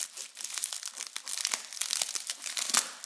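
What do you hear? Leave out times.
Plastic mailer bag and plastic wrapping crinkling and tearing as it is pulled and cut open, with scattered sharp clicks.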